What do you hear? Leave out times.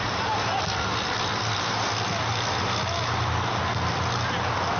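Outdoor football training ambience.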